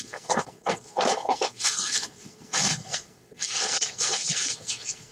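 A cardboard trading-card hobby box being handled and opened by hand: a run of sharp clicks and taps with two longer stretches of scraping, rustling cardboard or wrapper.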